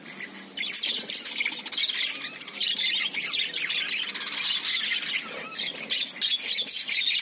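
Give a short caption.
A flock of budgerigars chattering and chirping in a continuous high-pitched din.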